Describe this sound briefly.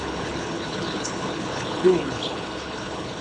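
A metal tool tapping against a starter motor's field coils and steel housing.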